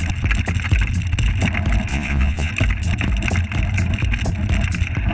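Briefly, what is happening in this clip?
Mountain bike descending a rocky dirt trail: tyres rolling and crunching over loose stones, with frequent sharp clicks and knocks from the bike rattling, under a heavy low rumble of wind buffeting the camera microphone.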